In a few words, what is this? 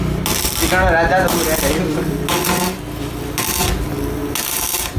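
arc welder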